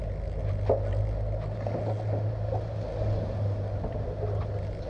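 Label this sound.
outboard motor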